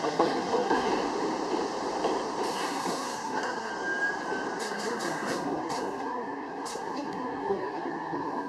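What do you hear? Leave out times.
R62A subway train pulling into a station.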